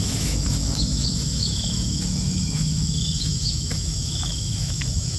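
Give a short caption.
Outdoor insect chorus.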